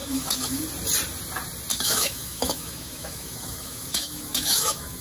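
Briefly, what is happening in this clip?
Metal spatula scraping and clinking against a metal wok as tomatoes, onion and shrimp paste are stir-fried, over a light sizzle.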